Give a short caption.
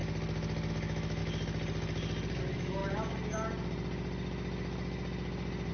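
SPT299 spider crane's engine running steadily while lifting a glass panel on its vacuum lifter.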